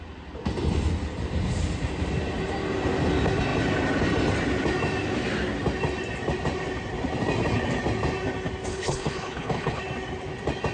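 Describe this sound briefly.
Indian Railways passenger train of AC coaches passing close at speed.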